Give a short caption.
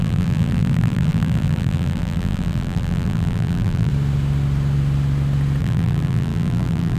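A steady low mechanical hum, like a motor running.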